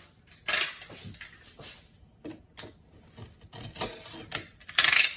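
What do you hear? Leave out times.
Art supplies being handled on a desk: scattered small clicks, taps and rubbing.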